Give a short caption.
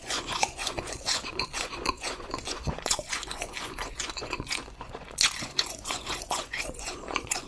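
Close-miked crunching, biting and chewing of crispy fried chicken and fried cheese balls, a dense run of crisp crackles with a few louder bites.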